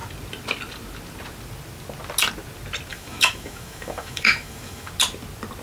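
Eating sounds as ice cream is tasted off a spoon: about six sharp, separate mouth smacks and clicks spread over a few seconds, with quiet between them.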